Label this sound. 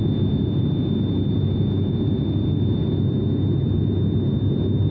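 aircraft engine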